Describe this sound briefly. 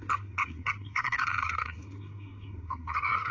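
Ostrich chick calling.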